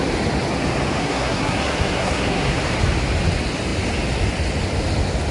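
Small waves washing steadily onto a sandy beach, with wind rumbling on the microphone.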